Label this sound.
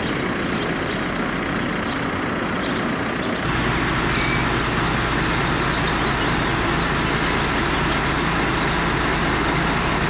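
fire engine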